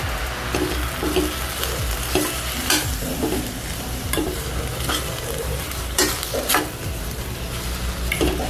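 Slotted stainless steel spatula stirring and tossing black nightshade greens and onions in a steel kadai, clinking and scraping against the pan over a low sizzle of frying oil. There are several sharp clinks, the loudest about six and six and a half seconds in and again near the end.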